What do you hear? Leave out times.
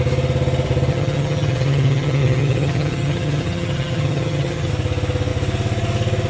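Yamaha Raptor 50 quad's small single-cylinder four-stroke engine idling steadily, warm after a restart.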